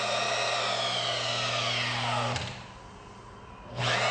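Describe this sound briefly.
AGP PF8 press-fitting tool's 550-watt electric motor driving the ram through a pressing cycle.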